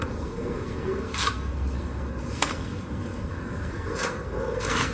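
Mason's trowel scraping wet mortar onto the edge of a terracotta hollow-block panel: a few short, separate scrapes.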